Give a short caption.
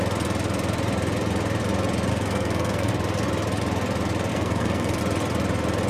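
Steady engine-like drone of a miniature DIY tractor running as it pulls a spring-tine cultivator through sand.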